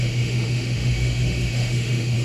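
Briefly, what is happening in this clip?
Steady low hum with an even hiss, the background noise of an airliner cabin or lavatory.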